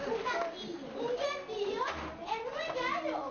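A group of children chattering, many voices overlapping at once, with two short low thuds.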